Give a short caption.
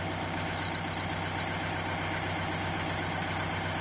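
A John Deere 4052R compact tractor's four-cylinder diesel engine runs steadily while the tractor is driven.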